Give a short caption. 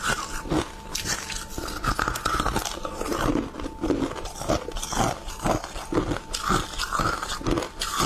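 Hard clear ice being bitten and chewed, close to a clip-on microphone.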